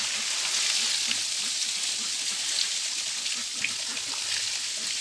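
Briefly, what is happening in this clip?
A jet of water from a hose spraying onto a farm trailer's metal bed and sides: a steady hiss with splashing and splatter as it is rinsed clean of manure.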